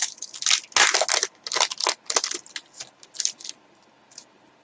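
Trading-card pack wrapper being torn open and crinkled: a quick run of crackling rustles, loudest about a second in, stopping after about three and a half seconds.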